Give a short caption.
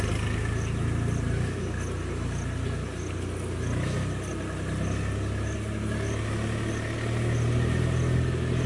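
An engine running steadily, a low even hum that holds through without rising or falling.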